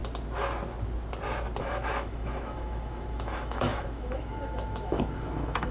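A few scattered clicks of a computer mouse and keyboard keys, spaced irregularly, with one louder click a little past the middle, over a faint low room hum.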